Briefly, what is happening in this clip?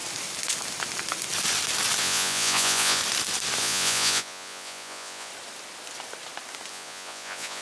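Wood campfire crackling and hissing, with many sharp pops.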